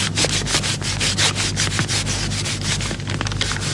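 Cloth and thread rubbing during hand sewing: a quick, irregular run of short scratchy strokes as the needle and thread are pulled through the fabric, over a steady low hum.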